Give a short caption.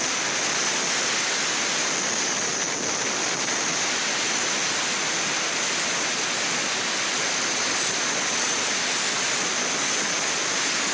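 Handheld electric cutter machine with a circular blade running and sawing lengthwise into a hardwood door-frame beam to cut its rebate: a steady hiss of cutting with a constant high motor whine.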